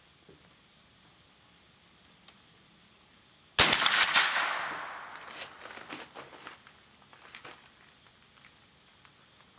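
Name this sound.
rifle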